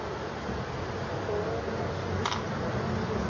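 Steady room hum with faint voices in the background, and a single sharp clink of a small hard object about two and a half seconds in.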